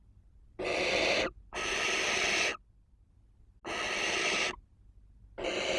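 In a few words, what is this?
barn owl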